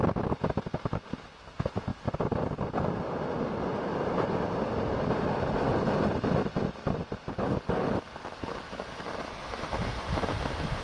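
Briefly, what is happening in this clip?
Colored smoke fireworks (Cannon Mammoth Smoke) going off.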